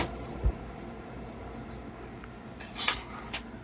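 Handling noises: a sharp click just after the start, a soft low thump, then a brief light clatter about three seconds in as a card of rhinestone clip earrings is set down on a table.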